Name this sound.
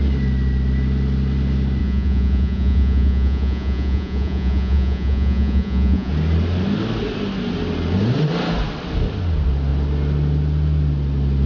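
car exhaust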